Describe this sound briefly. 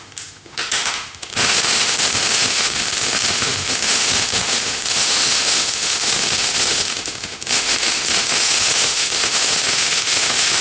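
Foil balloon crinkling as hands crumple it and cut into it with scissors, in long stretches of crackle broken by a couple of short pauses.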